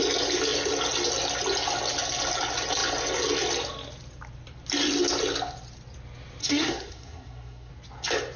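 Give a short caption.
A toilet flushing.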